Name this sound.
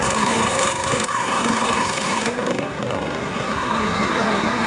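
table saw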